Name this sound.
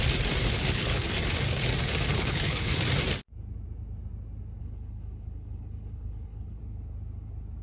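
hail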